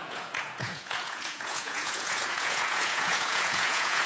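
Studio audience applauding, starting about a second in and growing louder.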